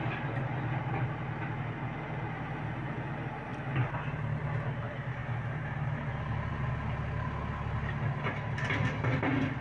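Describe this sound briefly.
JCB 3DX backhoe loader's diesel engine running steadily as the backhoe digs soil.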